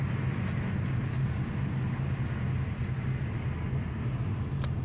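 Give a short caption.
Car driving along the road, heard from inside the cabin: a steady low rumble of engine and tyres.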